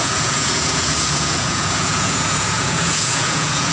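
Steady low rumble of a nearby vehicle engine running, with the plastic courier bag rustling as it is pulled open.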